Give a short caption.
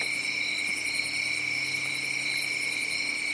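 Dusk chorus of crickets and other insects: a steady shrill trilling at several overlapping pitches, with a faster pulsing trill above them. A few faint clicks now and then.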